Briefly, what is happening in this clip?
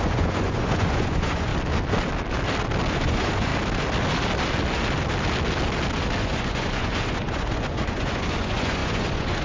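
Wind buffeting a camera microphone held out of the window of a moving railway carriage, over the train's running noise.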